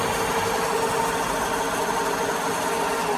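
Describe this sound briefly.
Vertical milling machine running, its cutter milling gear teeth into a steel shaft held in a dividing head.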